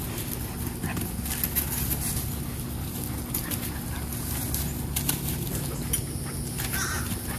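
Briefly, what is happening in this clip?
Two dogs, a puppy and a larger dog, play-wrestling in grass.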